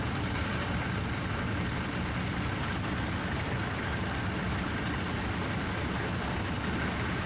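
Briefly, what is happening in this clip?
Diesel engine of a tracked rice-harvesting machine idling in a steady, even drone.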